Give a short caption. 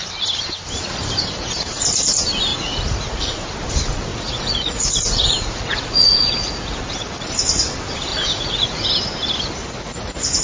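Birds chirping continually.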